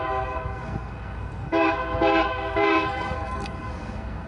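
Union Pacific diesel locomotive's multi-chime air horn: the tail of one blast, then three short blasts about half a second apart, over a steady low rumble.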